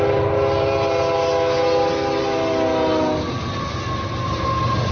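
Freight locomotive chord horn sounding one long blast of several notes, its pitch sagging slightly, over the low rumble of the train. About three and a half seconds in it stops abruptly, leaving a passing freight train's rumble with a steady high ringing tone.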